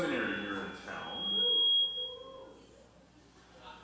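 A man's voice for about a second, then a single high-pitched steady tone that swells and fades out over about a second and a half: PA microphone feedback whistling.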